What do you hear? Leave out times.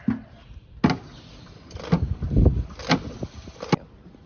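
A plastic bucket of drained engine oil is shifted about under a tractor.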